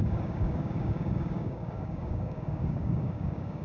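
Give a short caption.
Motorcycle running while riding along a street, with a heavy low rumble of wind buffeting on the microphone.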